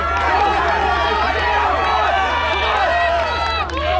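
Many spectators' voices overlapping, calling and shouting encouragement to runners in a track race, with several long held shouts.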